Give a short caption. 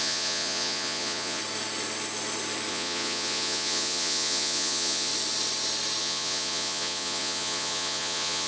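Angle grinder grinding rust off the spinning cutterhead spindle of a planer-thicknesser.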